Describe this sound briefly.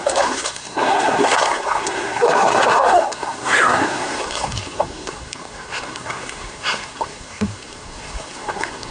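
Splashing and sloshing of shallow water at a muddy bank, mixed with scrapes and knocks.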